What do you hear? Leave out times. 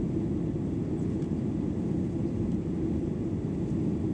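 Cabin noise of a Boeing 737-800 climbing after takeoff: its CFM56-7B turbofan engines and the airflow over the fuselage, heard from a window seat over the wing as a steady, dense low rumble.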